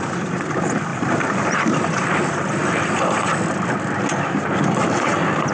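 Small coach boat's motor running slowly on open water, under a steady wash of water noise, with a few faint sharp clicks.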